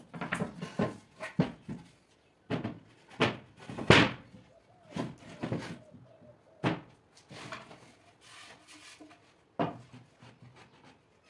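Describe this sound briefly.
Repeated sharp knocks and taps on plywood as a chisel is worked into a slot and the cut pieces are knocked together.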